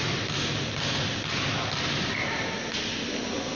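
Basketball bounced repeatedly on a hardwood gym floor by a player at the free-throw line before his shot. The bounces are steady, about two a second, echoing in the gym, and stop about three seconds in.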